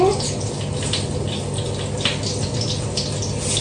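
Hotdogs frying in oil: a steady sizzle, with a few faint ticks over it.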